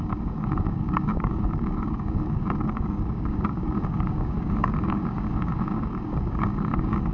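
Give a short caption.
Wind rushing over the microphone of a bicycle-mounted camera on a moving road bike, with a steady low rumble from the tyres and mount on a concrete road. There are a few sharp clicks along the way.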